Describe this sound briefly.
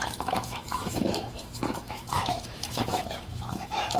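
A dog gnawing a chew, with dense, irregular crunching and clicks of teeth.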